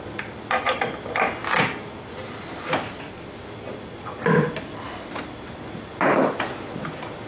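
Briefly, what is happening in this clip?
Handling noise from working on a circular saw: a dozen or so separate clicks, knocks and light rubs of parts being moved and set down.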